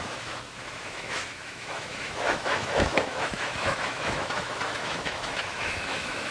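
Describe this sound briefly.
Whiteboard eraser rubbing across the board in repeated wiping strokes, clearing marker writing.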